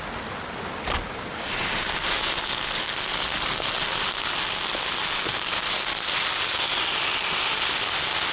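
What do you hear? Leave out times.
Heavy rain drumming on a camping tarp.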